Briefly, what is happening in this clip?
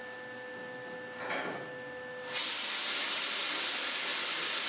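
MIG welder arc welding sheet-metal body panel: a few short bursts of crackle.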